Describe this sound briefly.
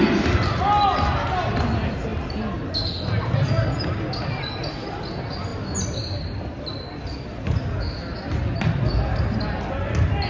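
A basketball game in play in a large gym: the ball bouncing on the hardwood, short high sneaker squeaks and steady crowd chatter.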